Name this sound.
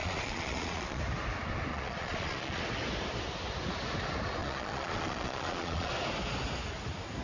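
waves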